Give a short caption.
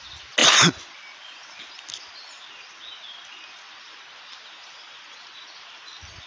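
Outdoor ambience: a steady hiss with many faint scattered bird chirps.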